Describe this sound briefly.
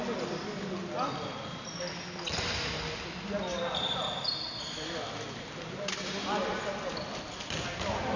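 A handball bouncing on a wooden sports-hall court, with repeated knocks, short high squeaks and players calling out during play.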